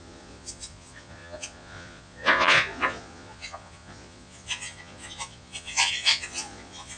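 Plastic wrapping on a deck of game cards being opened by hand, crinkling and crackling, with one louder burst a little over two seconds in and a cluster of crackles near the end.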